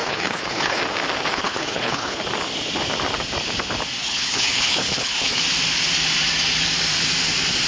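Wind buffeting the microphone from the open bed of a moving pickup truck, over the rush of its tyres on a wet road. About halfway through the buffeting eases into a steadier rushing noise, and a low steady hum joins it.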